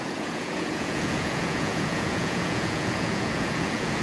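Steady rushing of a flood-swollen river running fast over rapids, a little louder and deeper from about a second in.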